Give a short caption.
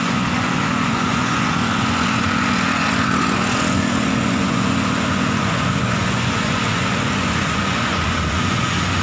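Steady road-traffic noise heard from a moving vehicle: motorcycle and car engines running close by, with a thin steady whine throughout.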